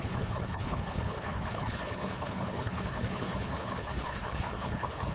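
Diesel shunting locomotive's engine idling steadily with a deep, even rumble.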